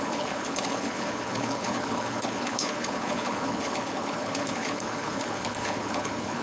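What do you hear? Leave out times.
A thin stream of tap water running into a stainless steel kitchen sink: a steady trickling hiss, with scattered sharp clicks.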